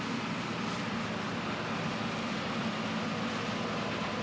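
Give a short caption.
John Deere 9670 STS combine harvesting corn, running steadily: a constant engine drone with a steady hum and a broad hiss over it.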